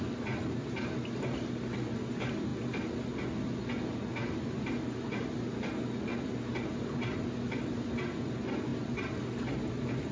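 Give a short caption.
Late-1970s Maytag A806 washing machine running.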